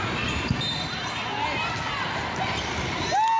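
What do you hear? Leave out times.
Indoor volleyball game sounds in a large, echoing hall: sneakers squeaking on the court, ball contacts and players and spectators calling out.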